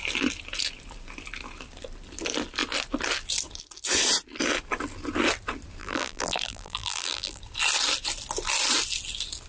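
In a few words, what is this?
chewing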